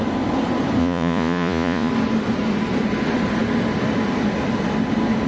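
Locomotive-hauled passenger train pulling in along the platform, the locomotive passing close by. It makes a loud, steady rumble with a thin, steady high hum over it.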